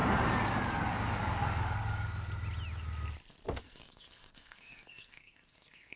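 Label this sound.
car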